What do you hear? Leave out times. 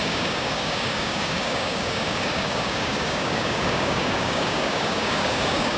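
Small waves breaking and washing up a sandy beach.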